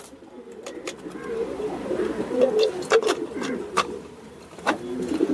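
Domestic pigeons cooing steadily in the loft, broken by about five sharp taps as the plastic mixer-grinder jar is knocked against a plastic tray to empty out the ground nut powder.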